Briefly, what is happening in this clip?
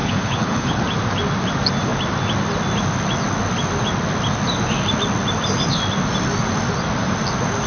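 Outdoor nature ambience: a steady high-pitched insect drone over a low hiss, with scattered short bird chirps and a run of quick, evenly spaced ticking calls in the first part.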